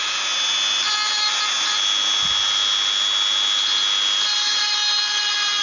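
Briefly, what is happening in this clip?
Handheld rotary tool with a small bit running at high speed, grinding the aluminium tube of a car AC condenser around a pinhole leak to clean it before brazing.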